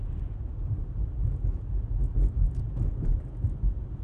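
Road and engine rumble inside a moving car's cabin: a steady low drone with a light hiss over it, and a few faint knocks a couple of seconds in.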